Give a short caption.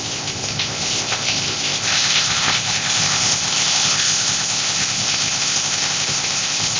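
Chopped okra sizzling as it fries in a metal wok.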